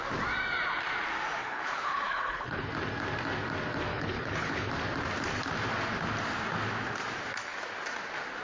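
Rhythmic thumping, about four beats a second for several seconds, over the voices of a crowd.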